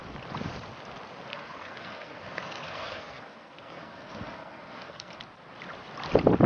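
Shallow river water sloshing and splashing softly around a pike held by hand in the water and released. A louder splash comes near the end.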